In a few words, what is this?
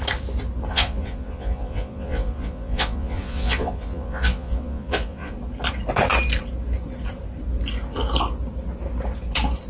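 chewing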